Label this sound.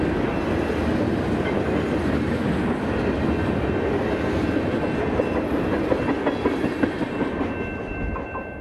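freight train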